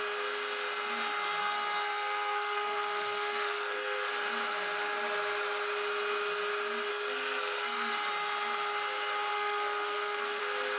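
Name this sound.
CNC router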